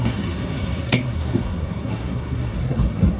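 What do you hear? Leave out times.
Gas wok burner running with a steady low rumble under a wok of bubbling sauce, and a metal ladle clinking against the wok a few times.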